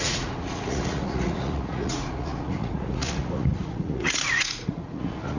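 Press photographers' camera shutters clicking about four times, the last a longer burst like a motor drive about four and a half seconds in, over a low murmur of the room.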